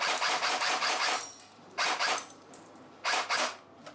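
Tokyo Marui M16 Vietnam electric airsoft gun firing on full auto: a burst of about a second and a half, then two short bursts, each a rapid buzzing run of shots.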